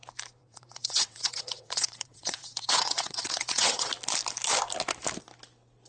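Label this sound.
card wrapper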